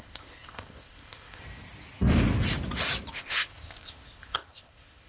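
Scissors snipping a baby's hair in scattered soft clicks, with a loud rustling bump of handling noise a little before the middle and faint bird chirps behind.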